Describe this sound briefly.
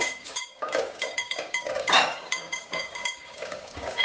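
A Welsh springer spaniel eating from a glazed ceramic bowl: irregular clinks and knocks against the bowl, some of them ringing briefly.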